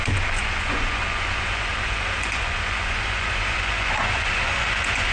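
A few faint clicks, the sharpest about a third of half a second in and weaker ones around two, three and a half and four and a half seconds in, over a steady low electrical hum.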